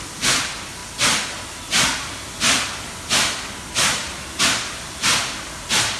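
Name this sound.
steam locomotive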